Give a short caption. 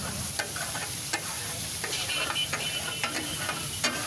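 Fish takatak sizzling and frying in oil on a large flat metal griddle, with irregular sharp clacks of metal spatulas striking the griddle as the fish is chopped and stirred.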